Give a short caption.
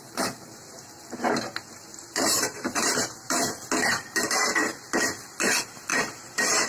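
Flat steel spatula scraping and knocking against a kadhai in quick, irregular strokes while stirring onions, peanuts and curry leaves frying in oil, with a faint sizzle underneath.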